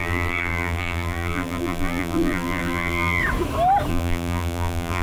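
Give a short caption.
Male greater prairie chickens booming on their lek.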